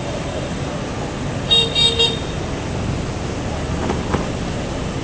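A vehicle horn gives two short toots about one and a half seconds in, over a steady hum of street traffic.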